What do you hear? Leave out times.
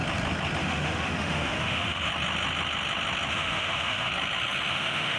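A 2005 Ford F550's 6.0L V8 turbo diesel engine running steadily at idle.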